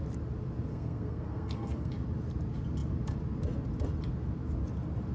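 A few short, irregular metallic clicks and clinks of hand tools and brake parts being handled, over a steady low hum.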